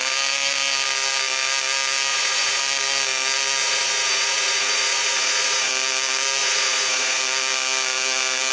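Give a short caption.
VA Banks Mills 0.25 cc miniature model diesel engine running steadily at high speed while its compression screw is adjusted.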